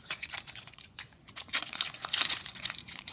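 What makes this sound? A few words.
card pack wrapper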